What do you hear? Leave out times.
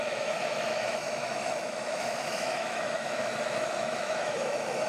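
Gas torch flame burning steadily with an even rushing sound, heating a butt joint in aluminum square tubing as HTS-735-11 brazing rod is melted in.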